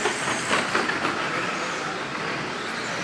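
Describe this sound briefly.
Several 2WD short course RC trucks racing on dirt: a continuous whine of electric motors mixed with tyre and chassis noise.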